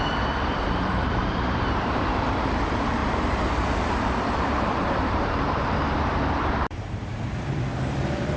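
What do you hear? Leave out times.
Ambulance siren on a wail: each cycle sweeps up quickly.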